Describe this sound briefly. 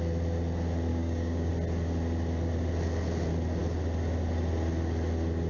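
Cessna 172N's four-cylinder Lycoming piston engine and propeller running steadily in flight, heard inside the cabin as a constant low drone.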